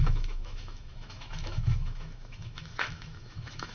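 Trading cards and a plastic card holder handled on a desk: soft low bumps at first, then a single sharp plastic click about three seconds in and a lighter click just before the end.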